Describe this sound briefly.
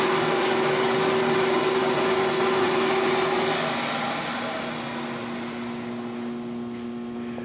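Union Process attritor running, its agitator shaft turning in the grinding tank: a steady mechanical whir and hiss with a few steady hums.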